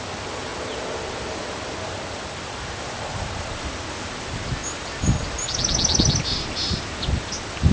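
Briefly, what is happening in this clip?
Outdoor lawn ambience: a steady high insect hiss.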